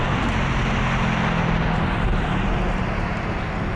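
Boeing 777F freighter's GE90 turbofan engines running at taxi power as the jet rolls past, a steady rush of jet noise that eases slightly near the end.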